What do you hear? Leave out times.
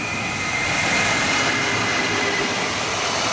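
A container freight train running through the station.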